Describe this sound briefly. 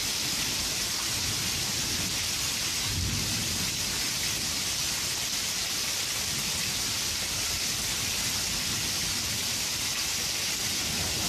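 Heavy rain falling steadily, a continuous hiss, with low rumbles of thunder.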